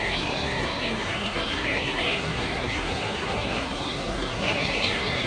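Small birds chirping over steady background noise, the chirps busier near the end.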